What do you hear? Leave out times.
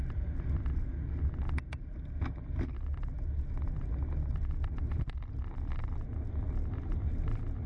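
A bicycle rolling along a concrete trail, picked up by a handlebar-mounted camera: a steady low rumble of wind and tyre-and-road vibration, with frequent small rattles and clicks from the bike.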